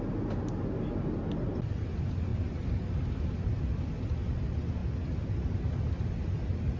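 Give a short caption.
Steady cabin noise of an airliner in flight, a low rumble of engines and airflow heard from a seat inside the cabin.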